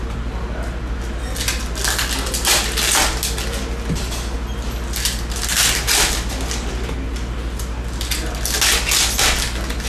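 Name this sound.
trading cards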